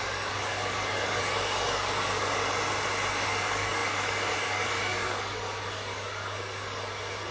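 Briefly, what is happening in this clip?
Hair dryer running steadily, its airflow blowing wet acrylic paint across a canvas.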